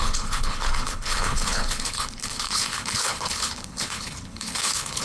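Clear plastic wrapping crinkling and tearing as it is pulled off a hockey card box, with sharper crackles about three and four and a half seconds in.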